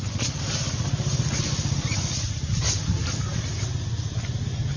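An engine running steadily, a low pulsing hum, with a couple of sharp clicks.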